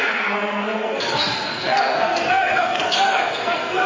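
A basketball being dribbled on a hardwood gym floor, starting about a second in, under the voices of a crowd.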